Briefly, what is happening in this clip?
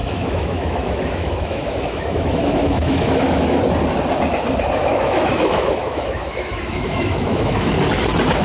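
Freight train of autorack cars passing close by: a loud, steady rumble of steel wheels running on the rails.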